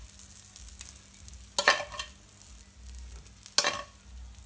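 Metal spoon scraping couscous and vegetables out of a metal pan onto a plate, with two sharp scrapes against the pan, one about two seconds in and one near the end.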